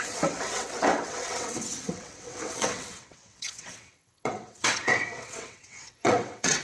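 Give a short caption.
Plastic baby walker and a toy cricket bat clattering and knocking on a tiled floor.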